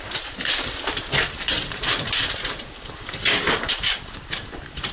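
Handling sounds of a steel tape measure being extended and held against a wall-mounted gas boiler: a string of irregular short clicks and scrapes.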